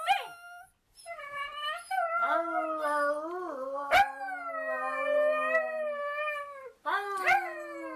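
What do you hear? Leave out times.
Puppies howling in a run of short clips.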